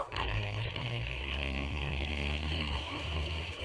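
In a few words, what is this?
machine whir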